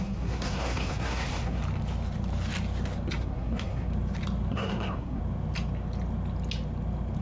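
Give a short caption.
Close-up mouth sounds of people eating.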